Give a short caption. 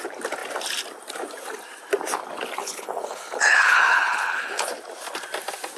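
Small waves slapping and splashing against the hull of a Pond Prowler 10 mini pontoon boat, with scattered knocks.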